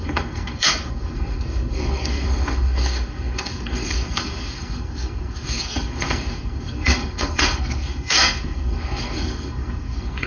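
A few sharp clicks and knocks of objects being handled on a workbench, four distinct ones with the loudest about eight seconds in, amid light rustling over a low steady hum.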